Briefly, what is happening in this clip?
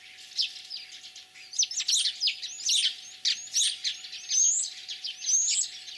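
Common starling singing.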